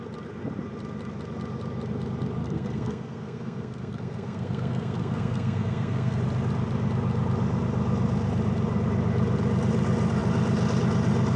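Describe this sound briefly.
Diesel locomotive engine running with a steady low hum, growing gradually louder throughout.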